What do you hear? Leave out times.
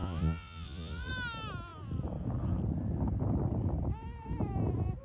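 Newborn baby crying while being wrapped in fabric.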